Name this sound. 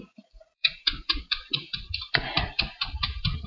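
kitchen knife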